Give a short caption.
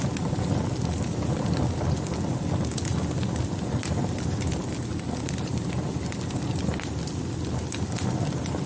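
Wood fire crackling in a fireplace: a steady low rush of flame with irregular sharp pops and snaps scattered throughout.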